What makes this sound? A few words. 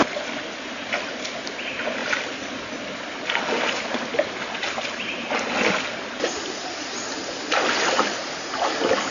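stream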